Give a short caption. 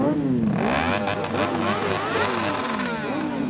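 Several motorcycle engines, mostly sportbikes, being revved in quick repeated blips, their pitches rising and falling and overlapping.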